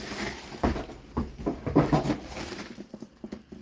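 Laptop packaging being handled: bubble wrap and a cardboard box rustling, with a few light knocks in the first half, quieter near the end.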